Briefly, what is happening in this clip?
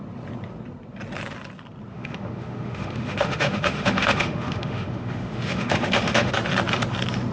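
A small fruit knife chopping fresh chamnamul stems and leaves on a wooden cutting board.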